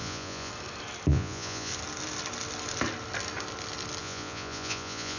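Pancake batter frying faintly in a nonstick frying pan, with a sudden low thump about a second in and a softer knock about two and a half seconds in.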